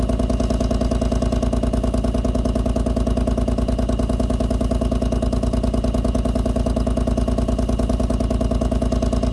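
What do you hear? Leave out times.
Pump running steadily, a loud continuous hum with a fast, even pulse, heard close up from a microphone inside its enclosure.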